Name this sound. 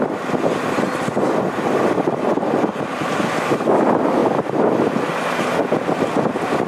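construction machinery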